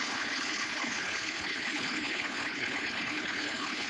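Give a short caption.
Crawler blast-hole drill rig drilling into rock: a loud, steady, unbroken noise of the rig's engine and percussive drill.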